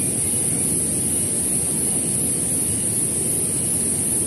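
Steady rushing of a flowing river, with a continuous high-pitched hiss laid over it; the sound cuts in abruptly at the start.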